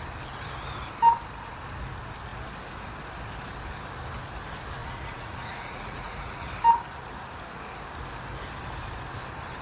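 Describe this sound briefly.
Race timing system lap-counter beeps.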